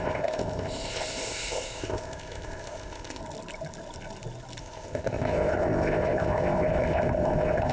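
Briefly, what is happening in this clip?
Scuba diver breathing underwater through a regulator: long bubbling rushes of exhaled air rise and fall several times, with short hissing inhalations between them. A steady tone runs underneath.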